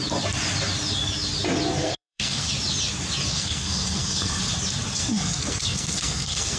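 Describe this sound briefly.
Chickens clucking in the background with rapid, high-pitched chirping throughout.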